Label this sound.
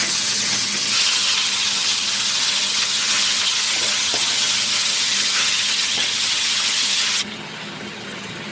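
frying pan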